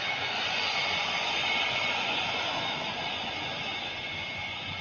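Boeing 737-200's Pratt & Whitney JT8D turbofan engines running as the jet rolls past: a steady roar with two high whining tones over it, slowly fading toward the end as it moves away.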